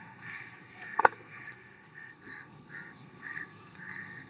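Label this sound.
bird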